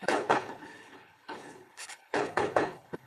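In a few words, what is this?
pots and pans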